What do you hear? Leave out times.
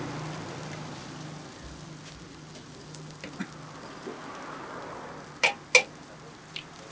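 Food stir-frying in a wok.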